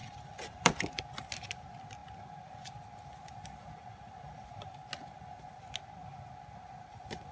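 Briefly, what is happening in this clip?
Stiff glossy photo cards being handled and flipped through by hand.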